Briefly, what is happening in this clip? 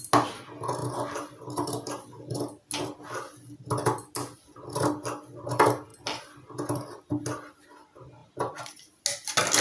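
Scissors snipping into a cotton blouse's seam allowance, making many short, irregular metallic clicks: clipping the neck curve crosswise so it turns out neatly.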